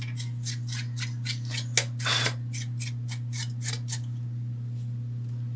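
Small brush scrubbing dust off a motherboard: a quick run of short bristle strokes, about four a second, that stops about three and a half seconds in. A steady low hum runs underneath.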